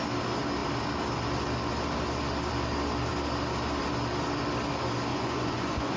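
Steady low hum with a few faint steady tones over an even hiss, like a fan or motor running nearby.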